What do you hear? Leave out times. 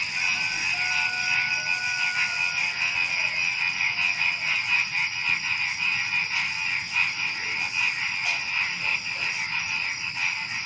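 Dense chorus of frogs and crickets calling together in a steady shrill trill.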